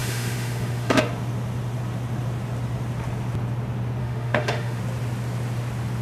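Two short, sharp metal clinks about three and a half seconds apart, like a utensil striking a cooking pan, over a steady low hum.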